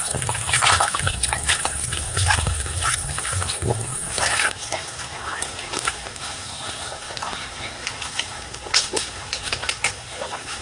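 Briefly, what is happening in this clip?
Water splashing and sloshing as bamboo-skewered fish are swished about in a shallow muddy stream, over a steady high hiss.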